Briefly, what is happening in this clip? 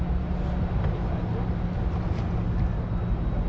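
A boat's outboard motor running steadily with a constant low hum, with wind and water noise over it.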